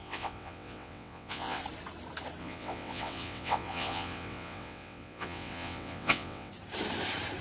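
Hands slapping and smoothing wet mud and splashing shallow muddy water: scattered squelches and splashes, with a couple of sharp wet slaps in the last few seconds.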